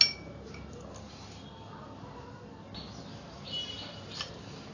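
Metal ice cream scoop against a glass dish: a sharp ringing clink about a quarter second in, then quieter scraping with short squeaks and another small clink as it digs through firmly frozen ice cream.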